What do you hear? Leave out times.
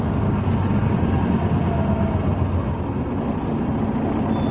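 Detroit Diesel Series 60 diesel engine of a 2003 MCI D4500 coach, heard from on board while it drives.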